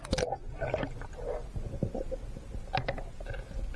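Water sloshing and bubbling around a half-submerged action camera as a swimmer goes under the surface, muffled, with a few sharp knocks against the housing.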